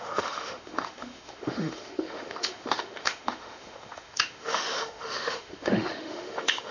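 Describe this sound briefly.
Wet chewing and lip smacking of a person eating chicken and rice by hand, with many sharp mouth clicks and smacks.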